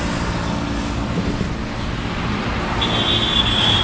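Steady motor vehicle and road traffic noise, a continuous low rumble. A thin high tone sounds for about a second near the end.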